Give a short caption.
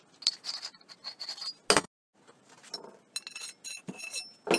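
Steel plate, short steel tubes and a metal square being set down and handled on a wooden workbench.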